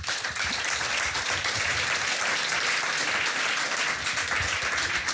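Audience applause: many hands clapping steadily for several seconds.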